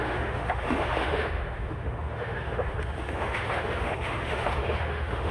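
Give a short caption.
Wind rumbling on the microphone over lapping, splashing shallow seawater, with no clear single events standing out.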